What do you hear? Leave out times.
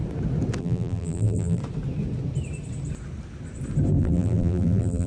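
Rolling thunder.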